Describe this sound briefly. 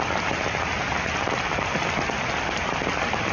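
Steady, heavy rain falling on leaves.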